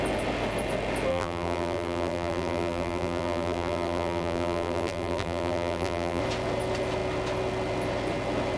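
Diesel railcar running, heard from inside the driver's cab: a steady engine drone with a few held humming tones. The sound shifts about a second in.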